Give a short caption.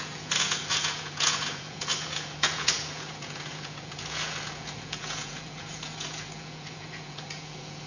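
Aluminium foil crinkled and crumpled by hand.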